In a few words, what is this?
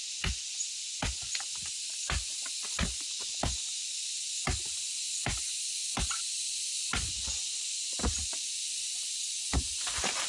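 wood chopping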